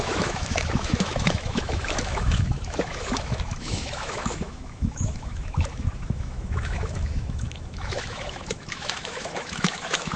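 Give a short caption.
Water splashing and sloshing irregularly as a golden retriever wades through shallow water.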